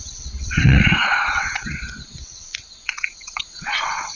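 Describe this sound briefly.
Close-miked mouth sounds from a voice actor: wet licking noises and breathy sighs in irregular bursts.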